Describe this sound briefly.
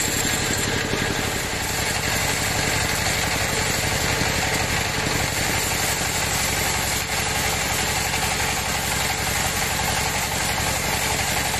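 Large band sawmill running steadily, its vertical blade ripping lengthwise through a big teak log.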